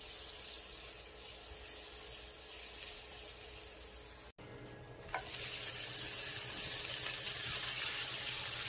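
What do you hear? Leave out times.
Sliced carrots and onion sizzling as they stir-fry in a hot nonstick frying pan, moved about with a silicone spatula.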